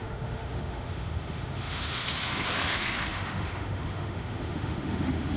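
Wind rumbling on the microphone while skiing, with the hiss of skis scraping across packed, groomed snow, which swells about two seconds in and eases a couple of seconds later.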